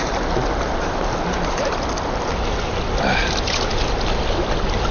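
Steady rush of turbulent water released from the dam, with a heavy low rumble underneath; a few short clicks about three seconds in.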